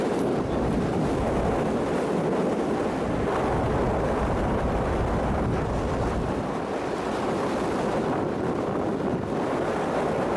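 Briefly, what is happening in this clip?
Wind rushing across the open deck of a moving car ferry and buffeting the microphone, over the hiss of water churned along the hull.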